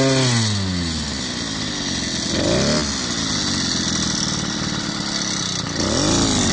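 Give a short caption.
Small engine of a motorised bicycle running just after being started.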